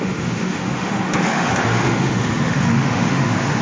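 Car interior noise while driving: a steady low engine and road hum, with a short click right at the start and a couple of faint ticks around the middle.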